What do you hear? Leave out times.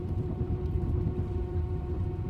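Cabin noise of an Airbus A320-232 over the wing as it rolls slowly on the ground: the IAE V2500 engines run at low power, giving a steady low rumble with a steady hum on top.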